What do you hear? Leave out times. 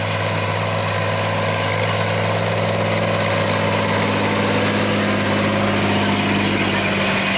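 A FiatAgri 70-90 tractor's four-cylinder diesel engine runs steadily under load while pulling a row-crop cultivator between maize rows.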